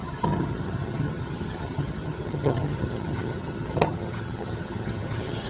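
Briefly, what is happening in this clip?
Shallots, curry leaves and dried red chillies sizzling in hot coconut oil in a saucepan, a steady hiss.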